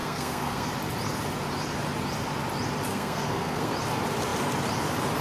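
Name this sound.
animal chirp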